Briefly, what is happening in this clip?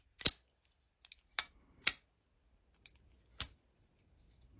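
Folding knife worked open and shut in the hand, giving a run of sharp metallic clicks at uneven spacing as the blade snaps into its locked and closed positions.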